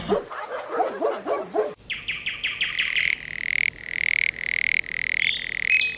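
High-pitched animal chirping: a quick run of chirps about one and a half seconds in, then a shrill trill that holds one steady pitch, broken by regular pulses.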